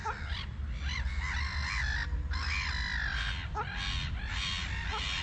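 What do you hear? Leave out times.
Waterfowl on a pond calling over and over in quick runs of calls, over a steady low rumble.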